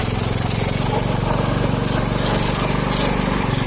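A low, steady engine drone of rapid even pulses, easing slightly near the end, with a steady high insect drone behind it.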